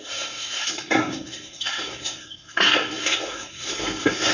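Knocks and clatter from hands working on a newly unboxed forage chopper, with one sharp knock about two and a half seconds in and a longer rustling stretch near the end.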